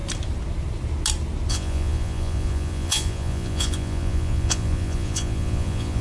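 Metal needle-nose pliers clicking and tapping against the metal parts of an opened hard disk drive's head actuator. There are three sharp clicks, at the start, about a second in and about three seconds in, with fainter ticks between them, over a low steady hum.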